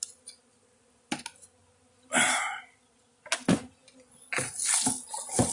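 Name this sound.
hive frame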